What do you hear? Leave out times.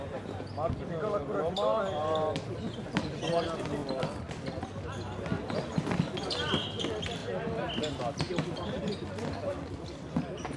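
Floorball play: players calling out to one another over repeated sharp clacks of sticks and the plastic ball on the court.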